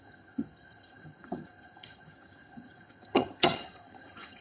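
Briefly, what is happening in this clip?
Wooden spatula stirring a thick chicken curry in a pan.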